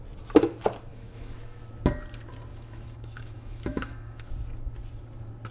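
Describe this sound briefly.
A plastic food-processor bowl knocking and clinking against a metal stock pot as finely chopped vegetables and bacon are tipped and scraped into it.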